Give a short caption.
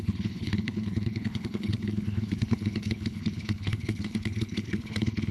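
Modified drag-race motorcycle engine running close by with a steady, fast firing beat.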